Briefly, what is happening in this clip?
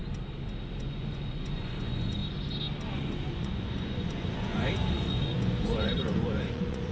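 Inside the cabin of a moving Mercedes-Benz car: steady low engine and road rumble while driving in traffic.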